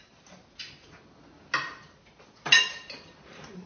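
Serving utensil clinking against a serving bowl and plates as food is dished out: about four light clinks, the loudest about two-thirds of the way in with a brief ring.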